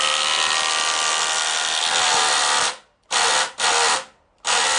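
Panasonic EZ1PD1 18 V impact driver hammering a Simpson Strong-Tie SDWS timber screw into timber. It runs in one long continuous drive, then in three short trigger bursts near the end as it struggles to pull the screw head down, getting it only just flush.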